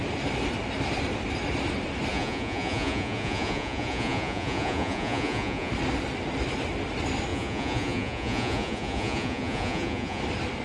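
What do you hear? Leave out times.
Rake of BCACBM double-deck car-carrier wagons rolling past, the wheels clattering rhythmically over rail joints, with a faint high steady whine throughout.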